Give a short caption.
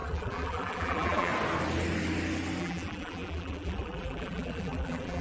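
A city bus and a sports car pulling away along a street.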